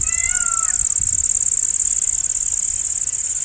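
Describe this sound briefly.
Crickets keeping up a steady, high-pitched shrill.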